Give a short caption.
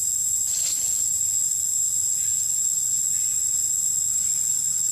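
A steady high-pitched insect drone, with no break and no change in pitch.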